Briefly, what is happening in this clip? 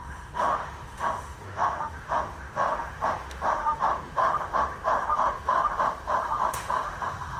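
Steam exhaust chuffs from the Zimo MX648R sound decoder and small 20×20×10 mm speaker in an O gauge Peckett saddle tank model, playing Digitrains' Peckett sound file.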